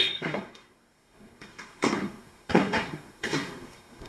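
A few short, separate bumps and rattles from a plastic ride-on toy Jeep as a child climbs out of its seat.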